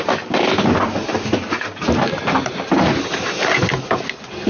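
Soft footsteps, knocks and clicks of someone moving through a small wood-panelled boat cabin, with rustling handling noise between them.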